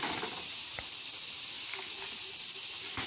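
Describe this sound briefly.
Steady high-pitched insect buzzing, with a few sharp knocks of sugar cane stalks clacking together as they are handled and dropped onto a pile.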